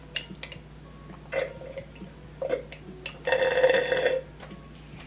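Someone drinking from a glass jar: a few small clicks, two short gulps, then a loud slurp lasting about a second.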